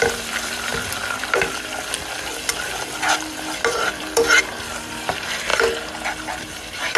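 Wooden spatula stirring and scraping around a nonstick pot of melted butter, garlic and chili sizzling over the heat, with irregular knocks of the spatula against the pot.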